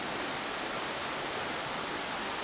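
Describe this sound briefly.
Shallow stream rushing steadily over stones, a continuous hiss of running water.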